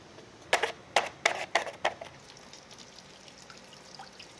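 Water splashing in five short spurts in quick succession, about a second in.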